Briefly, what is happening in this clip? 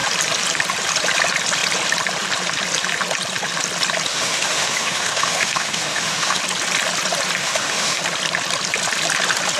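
Steady sound of running water like a flowing stream: an even, unbroken rush with no pauses or rhythm.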